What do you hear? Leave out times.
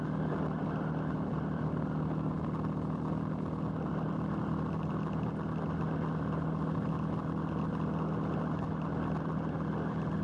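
Motorcycle engine running at a steady cruise, its pitch holding nearly constant, mixed with road and wind noise, heard from a camera mounted on the moving bike.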